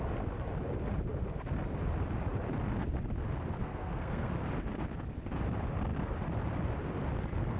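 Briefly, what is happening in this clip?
Wind buffeting a helmet camera's microphone as a mountain bike rides fast along a dirt track, mixed with the rumble of the tyres on the dirt. The noise dips briefly a few times.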